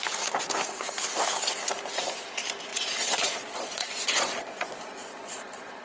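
Paper rustling and crackling as the printed sheets of a model kit's instruction booklet are handled and turned, with several sharp crinkles. The rustling dies away about four and a half seconds in.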